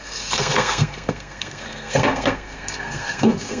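Refrigerator door being opened and things inside handled: a handful of short clicks and knocks, scattered irregularly.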